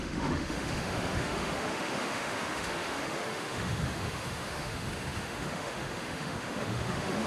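Steady rush of wind and sea water heard from the deck of a sailboat under way, with wind rumbling on the microphone.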